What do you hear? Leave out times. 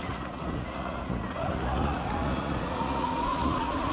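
Sur Ron electric dirt bike being ridden over a dirt track: a steady rush of tyre and wind noise, with the electric motor's whine rising and falling in pitch as the throttle is worked.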